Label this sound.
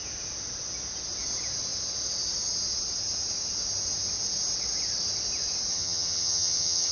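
insects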